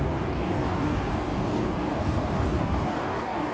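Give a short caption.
City street traffic.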